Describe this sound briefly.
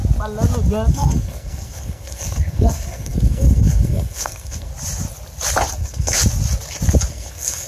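Wind buffeting the microphone in gusts.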